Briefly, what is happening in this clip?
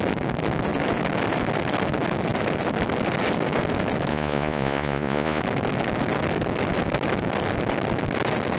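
Steady wind rush on the microphone while a Royal Enfield Meteor 350 cruises at an even road speed, its single-cylinder engine running underneath the wind.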